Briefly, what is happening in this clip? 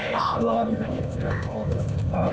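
Several voices of players and onlookers talking and calling out over each other.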